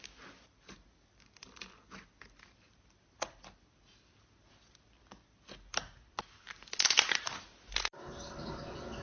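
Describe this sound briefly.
Slime being handled by hand.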